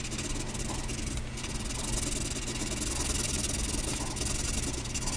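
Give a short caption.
Pencil scratching across paper in many short strokes as fur and outlines are sketched in.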